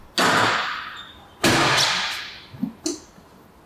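Two loud, sharp hits about a second and a quarter apart, each trailing off over about a second, followed by a couple of faint knocks near the end.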